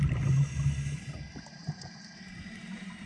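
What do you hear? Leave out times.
Scuba diver breathing out through a regulator underwater.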